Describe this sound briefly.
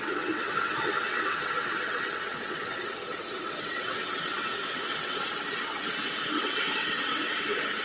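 Small rice huller milling paddy: its motor and rotor run steadily with a constant hiss of grain rushing through and milled rice pouring from the chute.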